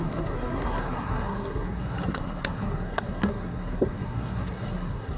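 Motor oil pouring from a bottle into an engine's oil filler, a steady trickle with a few light plastic clicks from the bottle.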